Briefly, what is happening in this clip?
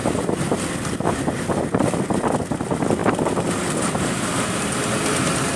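A road vehicle in motion, heard from on board: steady engine hum and road noise, with frequent short knocks and rattles.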